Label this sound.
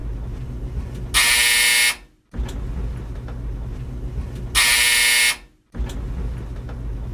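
tumble dryer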